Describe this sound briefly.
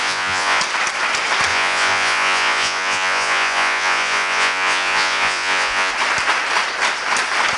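Audience applauding steadily, a dense continuous clapping from many hands, following the close of a lecture.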